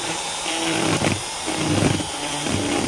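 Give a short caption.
Lidl straight grinder with a rotary burr carving olive wood, its motor pitch sagging and recovering as the burr bites in and eases off. It drops away briefly a few times where the burr leaves the wood.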